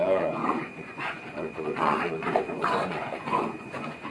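Pet hounds vocalizing in a string of short whines whose pitch bends up and down.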